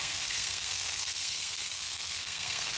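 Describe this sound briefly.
Whole anabas (climbing perch) sizzling steadily as they shallow-fry in hot oil in an iron kadai. A metal spatula scrapes and clicks against the pan now and then as the fish are turned.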